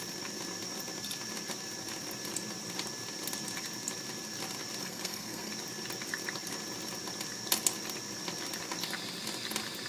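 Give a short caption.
Thin stream of tap water running steadily into a stainless steel sink basin, with scattered small ticks and splashes.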